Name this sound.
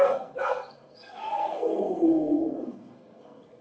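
dog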